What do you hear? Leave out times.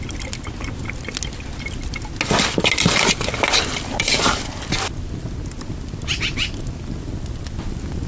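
Food-preparation handling sounds.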